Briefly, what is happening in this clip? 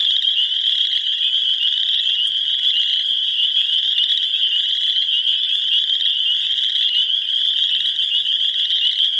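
A dense, steady chorus of high-pitched trilling calls, many animals calling at once without a break.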